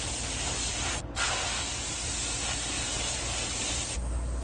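Sandblasting cabinet's blast gun stripping paint and rust off a steel engine valve cover: a loud, steady hiss of air and abrasive that breaks off briefly about a second in. The hiss stops about four seconds in, leaving a low hum.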